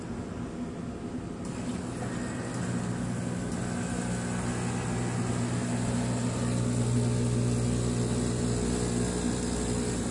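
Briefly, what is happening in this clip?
Three-group pod espresso machine running with a steady low hum.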